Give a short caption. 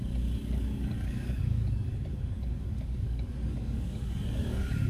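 Steady low engine and road rumble of a car in slow city traffic, heard from inside the car.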